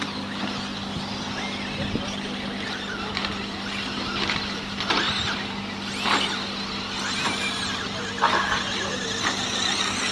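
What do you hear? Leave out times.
Brushless electric motors of RC short-course trucks whining up and down in pitch as they race over a dirt track. There are several sharp knocks.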